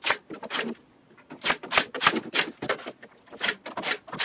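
Battery-powered nail gun firing 2-inch nails into a wooden stair riser: about ten sharp shots in quick, irregular succession.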